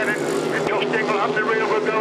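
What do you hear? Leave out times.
Solo racing motorcycles revving hard on a sand track, the engines' pitch rising and falling as the bikes accelerate and pass.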